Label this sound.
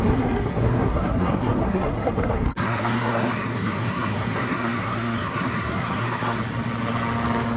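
aircraft engine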